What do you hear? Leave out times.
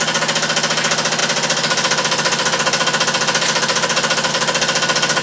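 Wylie Harris toy steam engine running in steam with a fast, steady mechanical beat.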